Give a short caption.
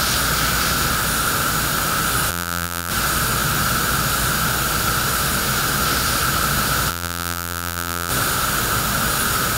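Steady background hiss with a faint high whine and a low hum: room tone, with no distinct sound events.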